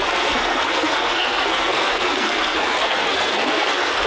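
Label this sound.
stream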